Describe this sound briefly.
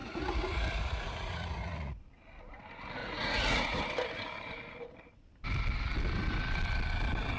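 Radio-controlled Tamiya Toyota Tundra High-Lift crawler, its Tekin 35-turn brushed motor and drivetrain running as it drives over rock.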